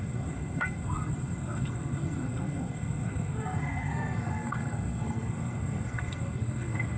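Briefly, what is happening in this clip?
Birds calling in the background.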